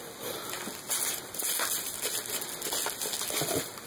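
Foam packing peanuts rustling against each other and the cardboard box as they are handled, in a few short crinkly bursts, the loudest near the middle.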